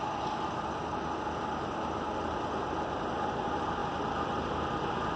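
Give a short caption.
Diesel locomotives of an approaching freight train running, a steady engine rumble that grows steadily louder as the train nears.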